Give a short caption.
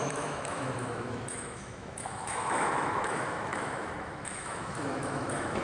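Table tennis balls clicking off bats and a Joola table in quick back-and-forth rallies, with many sharp pings throughout. Voices are heard faintly in the background.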